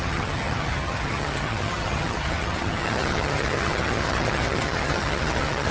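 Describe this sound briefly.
Meat roasting on sticks over an open wood fire, sizzling.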